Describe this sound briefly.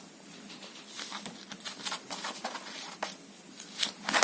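Paper magazine pages rustling and crinkling as a cat pushes one open with her nose and paws.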